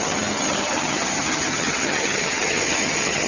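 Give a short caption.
Waterfall water rushing and splashing steadily.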